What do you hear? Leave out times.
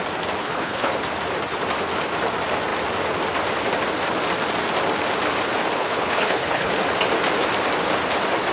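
Steady rain falling, a dense patter with scattered sharper drop ticks, growing slightly louder over the stretch.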